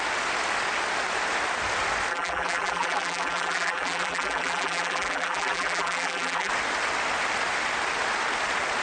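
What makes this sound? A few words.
audience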